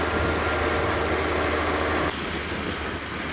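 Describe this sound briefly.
Scania P440 dump truck's six-cylinder diesel running at steady raised revs with the tipper body raised.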